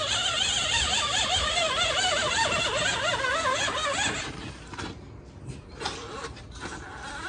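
Electric motor and gears of a radio-controlled monster truck whining, the pitch wavering up and down rapidly as the throttle is worked. The whine stops about four and a half seconds in, leaving a fainter sound.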